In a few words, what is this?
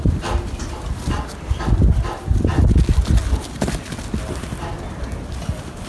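sheep hooves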